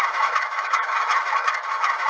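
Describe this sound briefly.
Model Alco RS-11 diesel locomotive's sound decoder playing a steady engine idle with a rattling texture and no deep bass.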